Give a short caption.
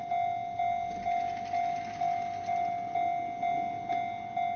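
Ohmi Railway 300 series electric train rumbling in at low speed and coming to a stop.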